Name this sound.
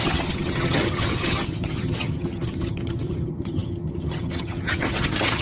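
plastic bag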